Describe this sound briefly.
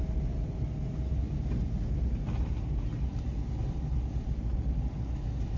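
A car driving on an unpaved gravel road, heard from inside the cabin.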